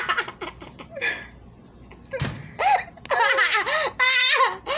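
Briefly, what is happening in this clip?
Children laughing hard in bursts.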